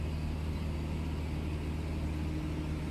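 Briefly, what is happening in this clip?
Cessna 152's four-cylinder Lycoming engine and propeller in cruise, heard from inside the cabin as a loud, steady drone.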